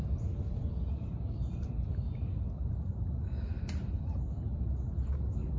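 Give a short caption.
Outdoor ambience: a steady low rumble, with faint short chirps and a few light clicks scattered through it.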